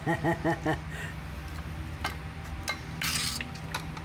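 A person laughing in a quick run of about six short bursts in the first second. Then come a few light clicks and taps from a car shock absorber and coil spring being handled, and a brief hiss about three seconds in.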